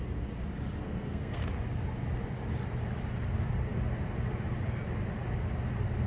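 Reach-in cooler's hermetic compressor energized and humming steadily, with the condenser fan running alongside; the compressor is over-amping, drawing about 21 amps.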